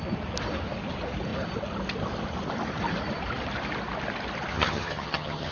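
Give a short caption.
Rustling of dry grass and brush with scattered twig snaps as someone walks through overgrown undergrowth, over a steady hiss.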